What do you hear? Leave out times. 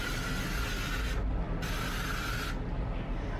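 Aerosol spray sunscreen can hissing in repeated bursts as it is sprayed onto skin.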